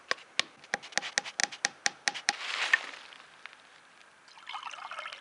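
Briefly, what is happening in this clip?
Hammer tapping a wooden peg into the tap hole of a birch tree to plug it.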